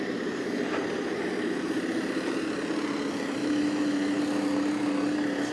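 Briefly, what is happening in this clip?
Heavy diesel construction machinery running steadily, a continuous engine drone whose pitch shifts slightly now and then.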